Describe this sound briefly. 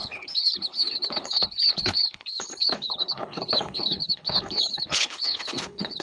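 Young chicks cheeping continually in high, rapid peeps. Louder bursts of scuffling noise come several times as they move about the cage and peck at the hanging mirror toy.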